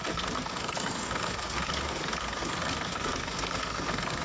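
Trailer jockey wheel being wound up by its crank handle: a steady mechanical grinding with short clicks about twice a second.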